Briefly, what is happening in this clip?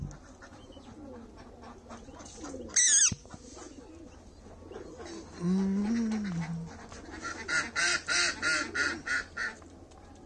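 Rose-ringed parakeet calling.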